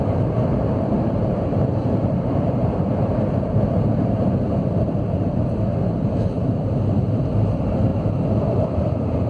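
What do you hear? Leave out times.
CAF AS 2014 steel-wheeled electric metro train running through a tunnel, heard from inside the front car as a steady, loud rumble of wheels on rail.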